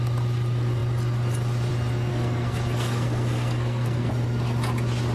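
A loud, steady low hum, with a few faint clicks of metal parts being handled about halfway through and again near the end.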